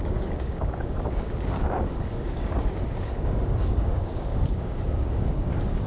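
Steady low rumble of a bicycle rolling over brick pavement, mixed with wind buffeting the camera microphone, with a few faint clicks and rattles.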